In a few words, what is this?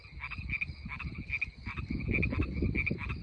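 frog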